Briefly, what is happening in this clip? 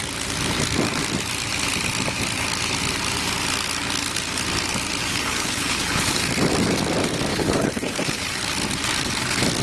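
A Rolls-Royce Merlin V12 engine of an Avro Lancaster bomber running at idle, propeller turning, as a steady heavy drone.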